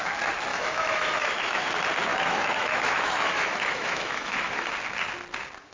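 Applause: a crowd clapping steadily, then cutting off abruptly near the end.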